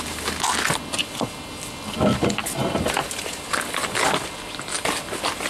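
Footsteps and shoe scuffs on rock as a person scrambles over boulders: irregular scrapes and knocks, loudest about half a second in.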